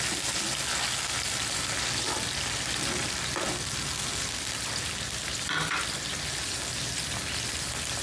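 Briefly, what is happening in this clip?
Sprite added to hot oil, garlic and onions in a wok, which sizzle loudly.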